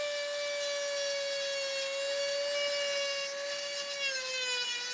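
Budget handheld tungsten sharpener's small electric motor running with a steady whine while a tungsten electrode is ground against its spinning disc through an angle-guide hole. The pitch drops slightly about four seconds in.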